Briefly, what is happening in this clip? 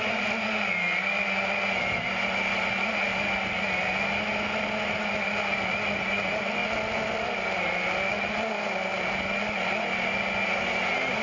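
Walkera QX350 quadcopter's electric motors and propellers buzzing steadily, picked up close by its onboard camera, with small wavers in pitch as it manoeuvres.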